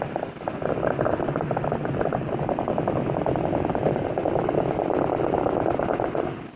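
A flat stick stirring thick, wet paste in a small plastic jar: a dense, irregular squelching and clicking that stops about six seconds in. A few sharper clicks follow near the end as the stick is lifted out.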